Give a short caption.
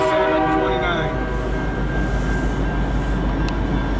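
A diesel locomotive running light, with no cars behind it, rumbles steadily as it approaches.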